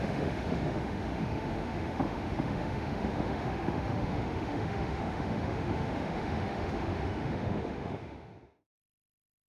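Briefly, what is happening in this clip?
Heavy surf breaking and washing up against a sand bank.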